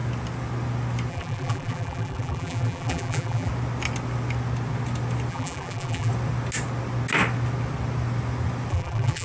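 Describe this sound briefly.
Small plastic clicks and ticks of Gundam model-kit parts being handled and snipped from the runner with hobby nippers.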